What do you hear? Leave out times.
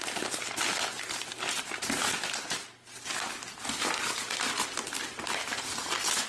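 Paper wrapping being unfolded and pulled off a package, crinkling and rustling in irregular bursts.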